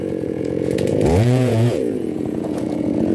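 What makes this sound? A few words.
chainsaw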